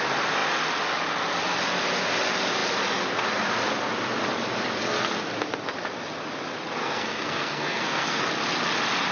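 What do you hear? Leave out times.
A pack of street stock cars racing on a dirt oval, many engines running together in a steady roar.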